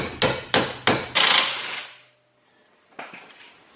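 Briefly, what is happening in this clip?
A hammer striking an M14 triple-square (spline) bit to seat it in a seized bolt head.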